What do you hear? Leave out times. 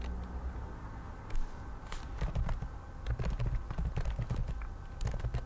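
Typing on a computer keyboard: short, irregular key clicks.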